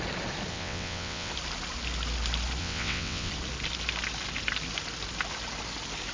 Tianfu Rd., Sanxia Dist. - The sound of water
The sound of water
Sony PCM D50